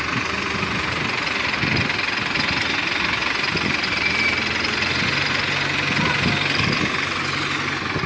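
Diesel engine running steadily. A low steady drone joins about halfway through and stops shortly before the end.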